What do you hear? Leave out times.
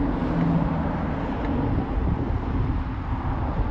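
Steady roadway traffic from the multi-lane road alongside: a constant rush of tyres and engines, with several cars passing close by and swelling briefly louder.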